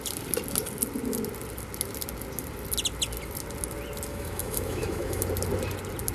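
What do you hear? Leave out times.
A flock of European greenfinches feeding on seed on the ground: many quick, sharp clicks and crackles of beaks pecking and husking seed, with a few short bird calls.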